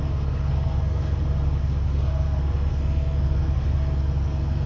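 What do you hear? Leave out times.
Diesel engine of a VDL DB300 double-decker bus idling while the bus stands still, heard from inside the passenger saloon: a steady low drone with a faint constant whine above it.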